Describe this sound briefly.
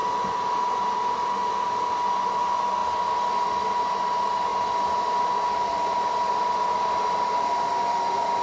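Hair dryer running steadily.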